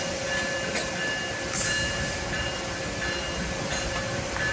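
Amtrak passenger train of Amfleet coaches moving slowly past, a steady rumble with faint high-pitched squeals coming and going and a short hiss about two seconds in.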